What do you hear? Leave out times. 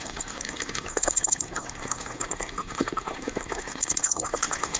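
Bat chittering.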